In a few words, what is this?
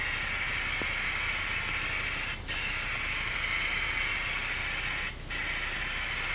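spray paint can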